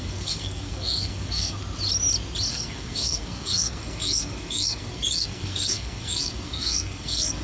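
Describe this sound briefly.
Yellow-vented bulbul nestlings begging for food with a run of thin, high cheeps.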